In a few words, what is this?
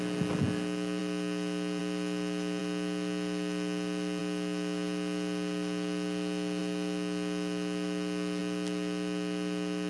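mains hum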